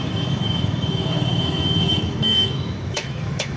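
A high metallic squeal that peaks near the end, over a steady low rumble, followed by a few sharp metal clinks: a long-handled wire strainer scraping and knocking against an iron kadhai of hot oil at a puri fryer.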